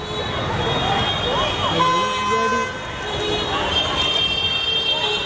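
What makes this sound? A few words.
car horn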